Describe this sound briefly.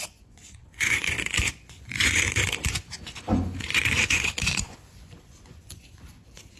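Knife blade scraping a crumbly white bar in repeated short strokes, shaving off powder: a dry, scratchy rasp with pauses between strokes.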